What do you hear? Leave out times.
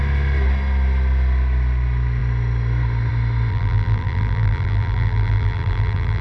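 Triumph Thruxton 900's parallel-twin engine running steadily on a light throttle, heard from the saddle.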